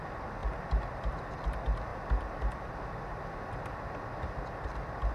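Computer keyboard keystrokes while a line of code is typed, heard as short dull knocks in two irregular flurries over a steady hiss with a faint high tone.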